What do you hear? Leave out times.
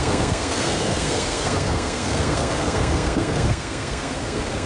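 Ocean surf breaking and washing onto a sandy beach, a steady rush of water with wind buffeting the microphone as a low rumble.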